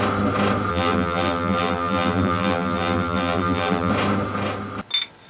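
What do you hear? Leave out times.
Drill press running at slow speed with a 12 mm reamer turning through a hole in an aluminium block.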